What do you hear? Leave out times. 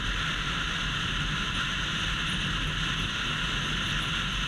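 Steady wind blast on the microphone of a helmet-top action camera on a moving motorcycle, with the Bajaj Pulsar RS200's single-cylinder engine running underneath.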